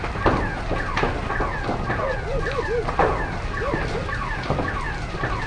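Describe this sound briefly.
A building fire with scattered sharp pops.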